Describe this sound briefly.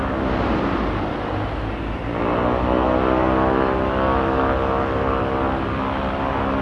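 Boeing 737-800's CFM56 jet engines on arrival.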